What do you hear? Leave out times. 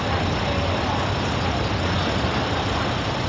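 Busy city street ambience.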